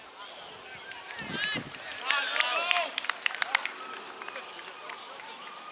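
Voices of players and spectators shouting across an open rugby pitch, loudest about one and a half to two and a half seconds in, followed by a quick run of sharp claps.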